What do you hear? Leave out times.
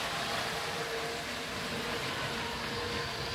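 Mehano H0-scale model high-speed train running on the layout's track.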